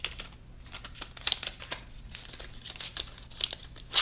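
Clear plastic protective film being peeled and crinkled off a new Apple dual USB-C power adapter: irregular crackles and a tearing rustle, loudest near the end.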